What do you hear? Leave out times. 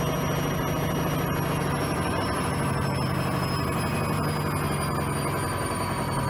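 Front-loading washing machine running with water and suds in the drum: a steady motor whine with a low hum.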